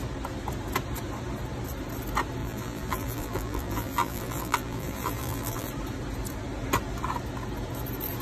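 A handful of light metal ticks and scrapes as a thin pick picks charred mold debris off a small freshly cast metal piece held in pliers over a steel sheet pan, over a steady low hum.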